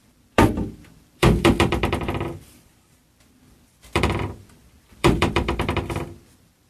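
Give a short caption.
Bathroom vanity cupboard door knocking and rattling against its frame again and again as a cat paws it open and lets it fall shut: about a dozen sharp knocks in clusters, each with a short rattling ring-out.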